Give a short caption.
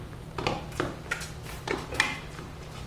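Tennis balls being struck by rackets and bouncing on a hard court during a doubles rally.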